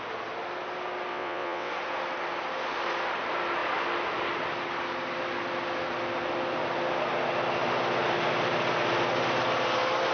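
HŽ series 2062 diesel-electric locomotive approaching with a passenger train. Its engine drone, with a few steady tones, grows steadily louder as it nears.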